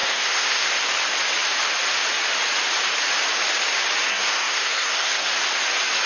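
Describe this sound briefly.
Liquid-propellant staged-combustion rocket engine firing on a test stand: a loud, steady rushing noise of the exhaust.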